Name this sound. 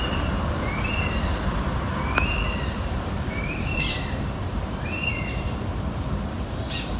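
bird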